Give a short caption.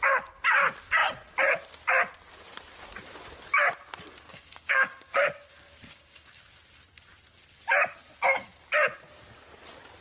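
Two beagles baying as they run a scent trail, giving rapid repeated calls that overlap at times.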